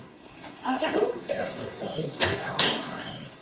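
A cricket chirping steadily, about two short high chirps a second, with a few sharp knocks of steel pots and utensils; the loudest knock comes about two and a half seconds in.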